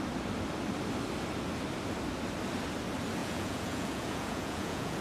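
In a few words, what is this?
ocean waves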